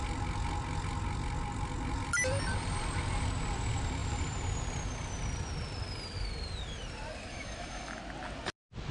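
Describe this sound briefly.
Wind buffeting the microphone of a camera on a moving bicycle, with road and tyre noise.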